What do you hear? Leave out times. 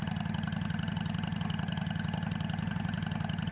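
Honda Black Widow 750c's V-twin engine idling steadily through Cobra aftermarket exhaust pipes, an even, unchanging beat with no revving.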